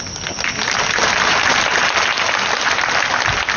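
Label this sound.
applause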